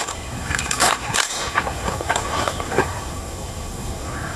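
Sharp metallic clicks and clacks of an AR-15-style rifle being handled and readied to fire. The loudest knocks come in the first second and a half, with fainter ticks after.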